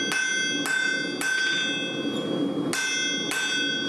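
Blacksmith's hammer striking on an anvil, steady blows about twice a second with a ringing steel tone held between them; the blows pause for about a second and a half in the middle.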